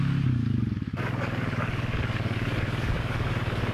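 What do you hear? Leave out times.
Honda ATV's single-cylinder engine running steadily under load as the quad drives through thick mud in four-wheel drive.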